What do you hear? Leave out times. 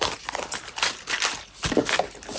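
Crunching and crinkling close to the microphone, as of sweets being unwrapped and eaten.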